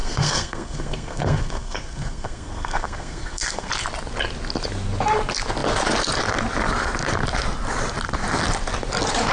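Close-miked chewing of crispy fried chicken wings: irregular crunches throughout, with one sharper crunch near the end.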